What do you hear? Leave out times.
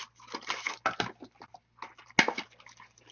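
Foil wrappers of baseball card packs crinkling and tearing as the packs are ripped open and handled, in short irregular bursts.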